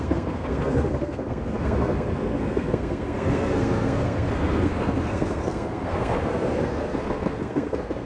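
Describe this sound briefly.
Freight train of flatcars loaded with trash containers rolling past: a steady rumble of steel wheels on the rails with a rapid clickety-clack over the rail joints.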